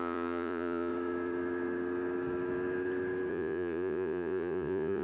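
Small motorcycle engine running steadily under way, its pitch rising slowly as the revs build.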